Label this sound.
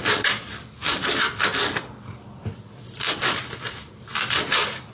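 knife chopping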